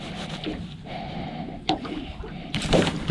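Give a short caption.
Scattered knocks, clicks and rustles of hands handling a fish and fishing tackle in a small boat, over a low rumble of wind on the microphone.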